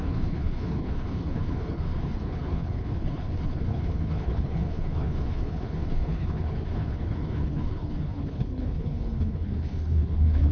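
Scania OmniLink articulated city bus heard from inside while under way: steady engine and road rumble, with a drivetrain whine that falls in pitch over the second half. In the last second or so the engine grows louder as the pitch rises again.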